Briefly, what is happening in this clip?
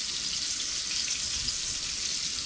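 Flour-dredged thin chicken breast fillets frying in grease in a skillet on medium heat: a faint, steady sizzle.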